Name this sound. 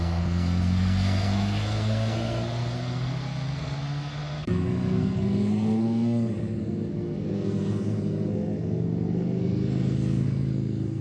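motorcycle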